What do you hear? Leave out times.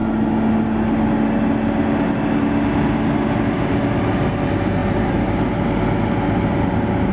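SANY SAG200-5 motor grader's diesel engine running steadily under load as its blade spreads soil.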